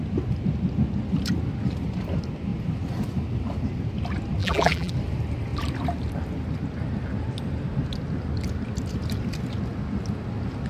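Water sloshing and gurgling, with scattered small drips and splashes and one louder splash about four and a half seconds in.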